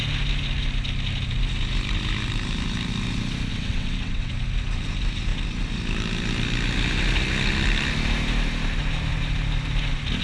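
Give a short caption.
Motorcycle engine running while riding, its pitch rising and falling repeatedly with throttle and gear changes.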